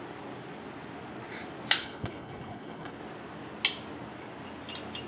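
A metal serving spoon clinking against a steel steamer and a plate as food is lifted out and set down: two sharp clinks about two seconds apart, then a few lighter taps near the end, over a low steady hiss.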